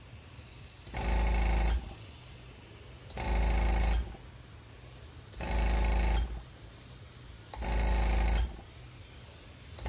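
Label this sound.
air compressor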